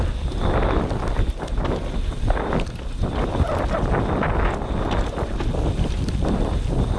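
Wind buffeting the microphone of a camera on a mountain bike descending a dirt forest trail at speed, a rough rushing noise that surges every second or so. Tyre noise and scattered sharp clicks and rattles of the bike over the rough ground run through it.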